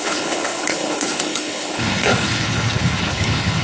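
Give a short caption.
Smoked back bacon rashers sizzling in a hot frying pan.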